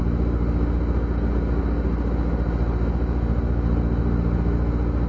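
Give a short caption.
Diamond DA40's single piston engine and propeller running steadily, heard from inside the cockpit as an even drone.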